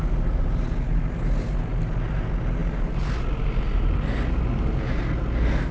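Steady low hum of a petrol pump's fuel dispenser running while it fills a motorcycle tank.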